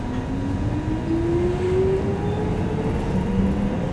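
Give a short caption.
Keikyu 1500-series steel-bodied electric train with field-chopper control, heard from inside the car as it pulls away and accelerates: the traction motor whine rises steadily in pitch over growing wheel and rail rumble.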